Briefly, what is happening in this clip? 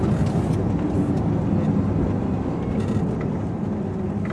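Truck engine and drivetrain running steadily, heard from inside the cab as the lorry drives slowly along a narrow lane, with a few faint clicks and rattles.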